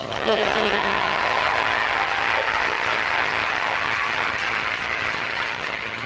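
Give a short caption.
A tennis rally.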